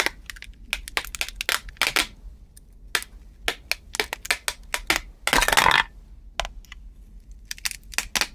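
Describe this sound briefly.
Velcro hook-and-loop fastening crackling and tearing as a knife blade pries plastic toy fruit pieces off a Velcro catch disc: scattered crisp crackles, with three longer rips spread through as pieces come away.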